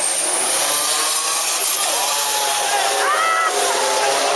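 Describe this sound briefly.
Cars launching off the line in a drag race, including a Buick Grand National, their engines rising in pitch as they accelerate away.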